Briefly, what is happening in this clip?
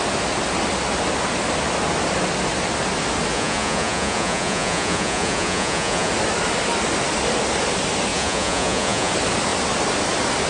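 Steady, even rushing noise with no distinct sounds standing out in it.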